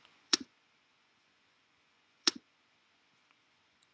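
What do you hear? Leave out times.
Computer mouse button clicks.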